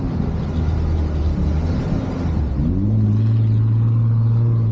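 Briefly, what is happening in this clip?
Jeep Wrangler's engine driving on sand dunes, revving up and down several times.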